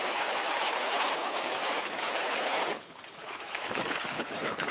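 Strong wind buffeting the microphone aboard a sailing yacht under way: a loud rush that drops off sharply about three seconds in, then returns as uneven gusts.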